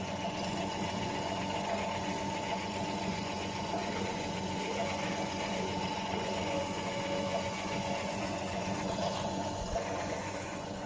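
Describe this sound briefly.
Small pet-food pellet extruder running under power: a steady mechanical hum from its electric motor and screw, with a constant high whine.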